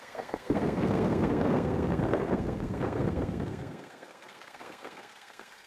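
Loud riding noise from a Honda Rebel 250 motorcycle on the road, wind rush and engine together, picked up by a handlebar-mounted camera. It surges sharply about half a second in, holds for about three seconds, then eases to a lower steady level.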